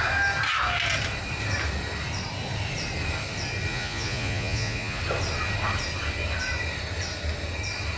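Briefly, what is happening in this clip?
Birds calling in the background.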